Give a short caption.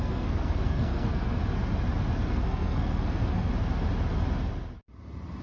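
Helicopter cabin noise: the turbine engine and rotor running steadily, heard from inside the cabin while it flies low and comes in to land.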